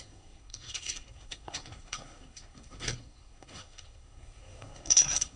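Irregular light clicks and ticks of the Topeak Solo Bike Holder's aluminium hook and bracket parts being handled and screwed together by hand, with a sharper click about four and a half seconds in.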